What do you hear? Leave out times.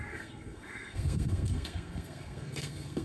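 Crows cawing again and again in the background.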